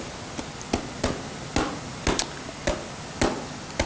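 About nine short, sharp clicks, unevenly spaced at roughly two a second, from hands handling a Bible held just below a lapel microphone.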